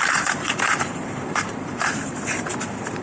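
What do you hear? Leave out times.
Clear plastic and cardboard lure box being handled on a wooden desk: scattered crinkles and small clicks.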